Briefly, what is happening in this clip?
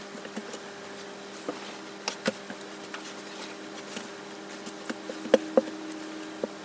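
Scrunchies being handled and set down while they are sorted, with many short, irregular light taps and fabric rustles. A steady low hum runs underneath.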